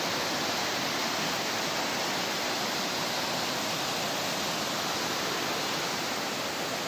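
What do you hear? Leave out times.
Waterfall water rushing over rocks: a loud, steady rush with no change.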